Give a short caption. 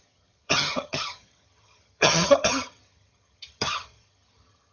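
A man coughing in a fit of short, harsh coughs just after sipping spicy noodle broth.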